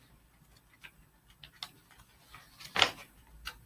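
A quiet pause filled with a few faint, scattered clicks and ticks, with a brief louder rustle about three seconds in.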